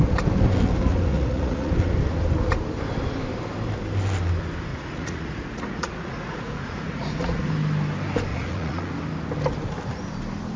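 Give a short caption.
Road traffic: passing cars with a low engine hum and tyre noise that rises and falls, and scattered light clicks and knocks throughout.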